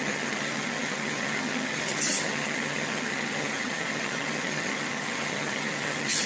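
Steady electrical hum of a small room with a low drone. Twice, about two seconds in and near the end, a short, sharp hissing swish comes from a man throwing side kicks.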